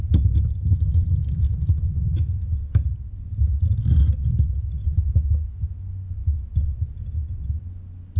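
Serrated knife sawing through roasted seal flipper on a ceramic plate, with scattered knocks and scrapes of the blade and bone against the plate over a low, uneven rumble. There is a brief scrape about halfway through and a cluster of clatters near the end as the knife is set down.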